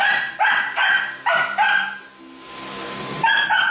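A small dog yapping rapidly, about three high-pitched barks a second, pausing for about a second and a half, then three more barks near the end. A vacuum cleaner runs steadily underneath.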